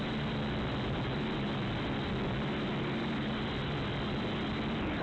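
Syma X5C-1 quadcopter's motors and propellers running steadily in flight, a loud buzzing whine with a dense rush of prop wash, heard close up through the drone's own onboard camera microphone.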